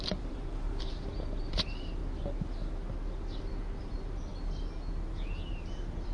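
Small birds chirping now and then, one giving an arching call near the end, over a steady low outdoor hum. Two sharp clicks come about a second and about one and a half seconds in.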